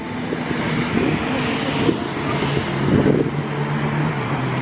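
Street traffic: cars driving by on the road beside the walkway, with a steady engine hum that builds about three and a half seconds in.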